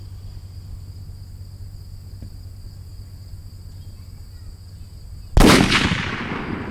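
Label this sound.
rifle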